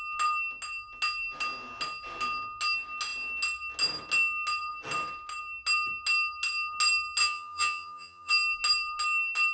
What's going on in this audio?
Sound effects > Other
Glass applause 9 (too many footsteps noise)
individual, FR-AV2, stemware, clinging, Rode, applause, Tascam, indoor, solo-crowd, wine-glass, person, XY, cling, single, glass, NT5